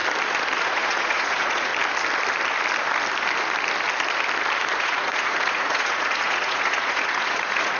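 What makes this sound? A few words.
applause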